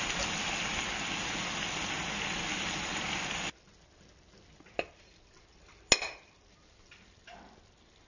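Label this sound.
frying food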